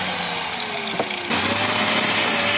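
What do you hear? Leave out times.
Wooden blocks knock and clatter as they are handled.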